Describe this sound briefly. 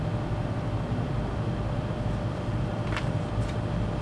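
HVAC air-handler blower running steadily, pulling air through a month-old dirty pleated filter.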